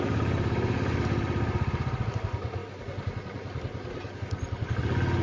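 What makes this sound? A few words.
motorcycle engine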